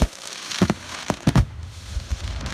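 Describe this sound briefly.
Aerial fireworks display: a rapid, irregular series of sharp bangs from shells bursting, with stretches of steady hiss between them.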